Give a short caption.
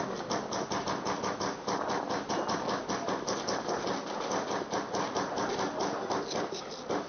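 Airsoft gunfire and BB hits.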